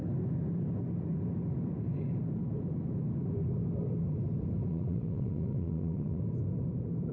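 Airliner cabin noise in cruise: a steady low rumble of engines and rushing air heard from inside the passenger cabin, with a faint steady tone above it.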